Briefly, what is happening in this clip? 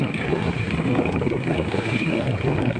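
Steady running noise of a vehicle on the move: engine hum mixed with road and wind noise, continuous and unbroken, with a steady high whine running through it.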